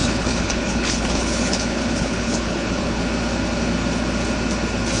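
Steady room tone: a constant low hum and hiss with a few faint light ticks or rustles in the first couple of seconds.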